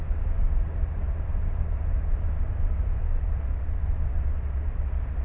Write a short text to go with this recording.
A drive through the Sydney Harbour Tunnel.